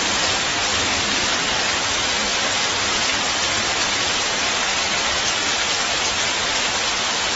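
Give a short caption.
Steady rain falling on pavement and shrubs, with a few scattered drips.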